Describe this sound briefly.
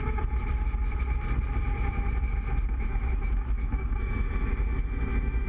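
Open-top Cobra roadster cruising at steady road speed: its engine runs with a steady drone under road noise and heavy wind rumble on the microphone.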